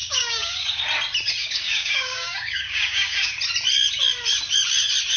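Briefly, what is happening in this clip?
Baby conures begging during hand-feeding: a continuous harsh rasping squawk.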